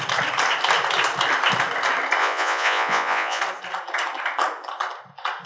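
Audience applauding, thinning out to a few scattered claps about four and a half seconds in.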